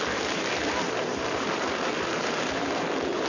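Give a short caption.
Several off-road motorcycles racing past close by, their engines revving up and down.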